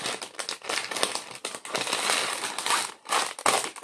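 Clear plastic packaging crinkling and rustling as it is pulled open and handled, with a strip of small plastic packets of diamond-painting drills among it.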